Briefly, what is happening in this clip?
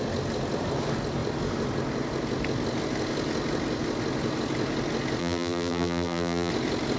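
Audi SQ7's V8 diesel engine running at low revs as the SUV creeps along a muddy track, growing steadily louder as it approaches and comes alongside.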